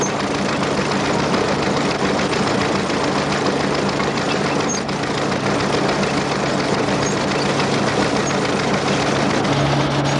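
Vintage stationary engine running steadily under load, a constant engine hum with a busy mechanical clatter, as it drives a belt-powered grain mill.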